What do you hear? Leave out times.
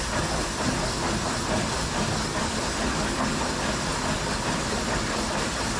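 Commercial dishwashing machine running with a steady loud rush and hiss of spraying water.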